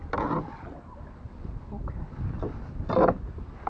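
Wind buffeting the microphone in a low steady rumble, with two brief noisy swishes, one about half a second in and one just after three seconds.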